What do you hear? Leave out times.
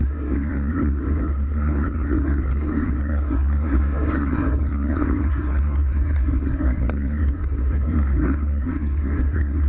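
Steady, loud wind rumble buffeting an action camera's microphone on a road bike descending at speed.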